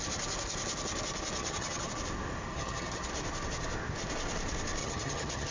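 Fan brush scrubbing oil paint onto a canvas in quick, evenly repeated strokes, a faint scratchy rubbing with short breaks about halfway.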